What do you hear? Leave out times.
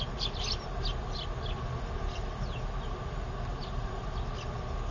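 A flock of Eurasian tree sparrows chirping in short, scattered clusters over a steady, high-pitched insect drone.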